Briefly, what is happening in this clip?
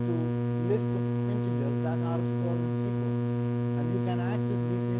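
Steady electrical mains hum with a stack of evenly spaced overtones, with a few faint scattered ticks above it.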